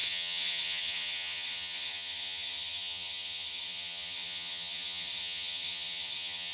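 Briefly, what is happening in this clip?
Panavia Tornado jets taxiing, their twin RB199 turbofans at low power giving a steady high-pitched whine over a hiss.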